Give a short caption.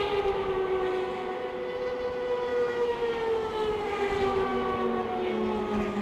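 Several race car engines running at high revs out on the track, their overlapping notes drifting slowly down in pitch.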